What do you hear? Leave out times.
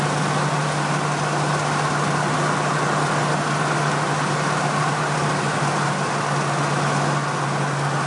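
Car driving at a steady cruising speed, heard from inside the cabin: a constant low engine hum under steady tyre and road noise.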